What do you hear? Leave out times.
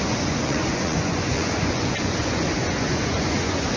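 Torrent of muddy floodwater rushing through a channel in spate: a steady, unbroken rush of churning water.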